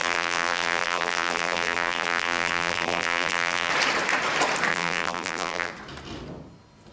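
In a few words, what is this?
audience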